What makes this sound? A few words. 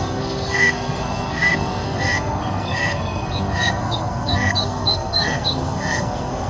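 duckling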